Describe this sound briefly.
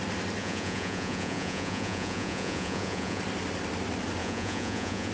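A group of diesel freight locomotives passing close on a curve, their engines running heavily.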